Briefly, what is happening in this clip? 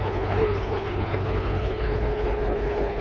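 Vehicle driving on a dirt road, heard from inside the cab: a steady low engine and road drone with a whining tone that sinks slowly in pitch.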